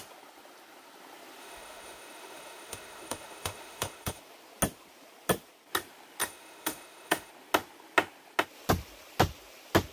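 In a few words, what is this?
knocking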